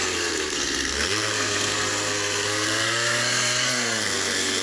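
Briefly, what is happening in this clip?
Gas chainsaw running hard while carving and rounding the top of a small log. Its engine pitch sags and recovers several times as the chain bites into the wood and is eased off.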